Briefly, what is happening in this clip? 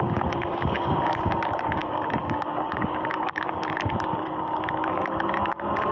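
Sur-Ron electric dirt bike's motor whining while riding.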